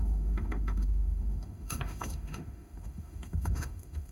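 Irregular small clicks and taps of a screwdriver against a chainsaw's plastic housing while a rubber carburettor pipe is worked through a hole, with one sharper click a little under two seconds in.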